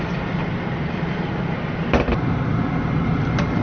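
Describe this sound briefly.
Sesame chicken sauce with garlic and sesame oil bubbling and sizzling in a nonstick frying pan, with a few sharp knocks of a utensil against the pan as it is stirred.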